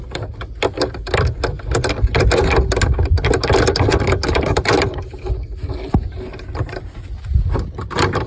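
Bursts of rapid, evenly spaced metallic clicking from a side-by-side's winch as its worn, broken steel cable, twisted up inside, is worked out past the rollers. A single sharp metallic knock comes about six seconds in.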